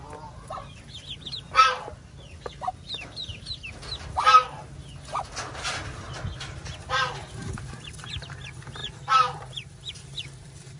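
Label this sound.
fowl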